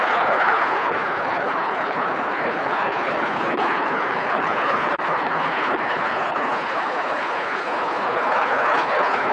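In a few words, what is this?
road traffic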